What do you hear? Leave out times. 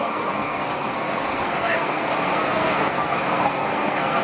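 A steady outdoor din of motorcycle engines running, with a murmur of voices over them.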